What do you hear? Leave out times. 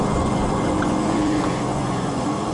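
Juiced Scrambler electric bike on the move: a low rear hub-motor hum over a steady rumble of tyres and wind, with a few small knocks from bumps.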